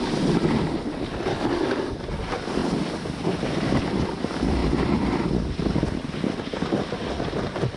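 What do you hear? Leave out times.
Wind buffeting an action camera's microphone, mixed with a snowboard's base and edges scraping over packed snow during a run.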